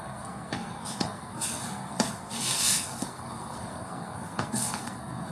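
A black ladle stirring and scooping thin agar-agar mixture in a stainless steel saucepan, with a few light clicks against the pan and short splashing hisses as liquid pours back off the ladle, over a steady low hiss.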